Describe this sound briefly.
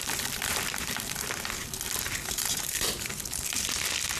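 Hands crushing and crumbling dyed gym chalk.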